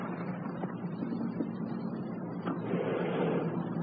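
Steady hiss of an old radio broadcast recording in a pause between lines, with a faint low hum and no distinct sound events.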